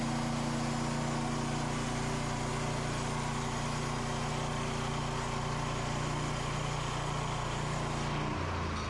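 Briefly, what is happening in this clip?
Frontier OS27 bandsaw mill's small petrol engine running steadily at speed as its band blade cuts through a spruce log.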